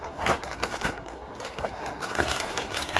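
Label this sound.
plastic bag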